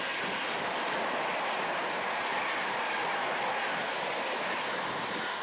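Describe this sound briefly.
Express trains of LHB passenger coaches running past at speed, a loud steady rush of wheel rumble and clatter on the rails.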